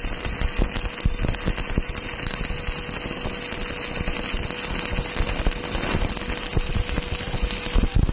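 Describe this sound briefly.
Stick welding arc burning on small steel reinforcement rod: a continuous loud crackle and sizzle studded with sharp pops.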